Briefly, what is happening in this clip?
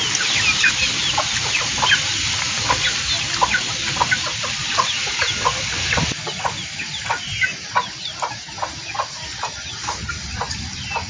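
Domestic chickens clucking: many short calls in quick succession.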